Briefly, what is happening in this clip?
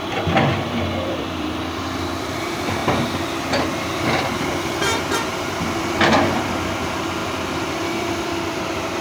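Fiat-Hitachi FH150W-3 wheeled excavator's diesel engine running steadily under digging load, with scattered sharp clanks and knocks as the bucket works the canal bank.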